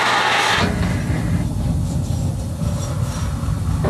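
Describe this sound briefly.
Homemade 2x72-inch belt grinder running with a steel horseshoe held against the abrasive belt: a steady, loud grinding rasp over the motor's hum, cleaning dirt and crud off a used shoe.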